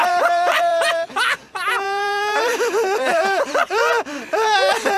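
A man's voice wailing and whimpering in sobbing bursts, with one long, high held wail about two seconds in.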